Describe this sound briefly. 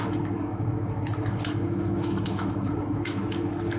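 Computer keyboard keys clicking as text is typed, in quick irregular taps with four or five louder strokes spread through, over a steady low hum.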